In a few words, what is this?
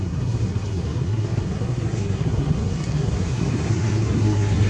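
vehicle engine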